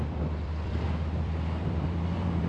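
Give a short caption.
A car being driven: steady road and wind noise with a low engine hum.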